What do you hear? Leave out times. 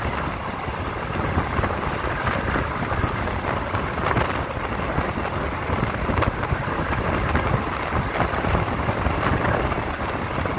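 Passenger train carriage running along the line, heard from its open window: steady rumble of wheels on the rails with the rush of passing air.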